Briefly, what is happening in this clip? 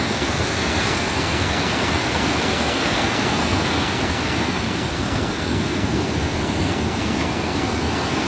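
Ocean surf breaking and washing up onto a sandy beach: a steady rushing noise.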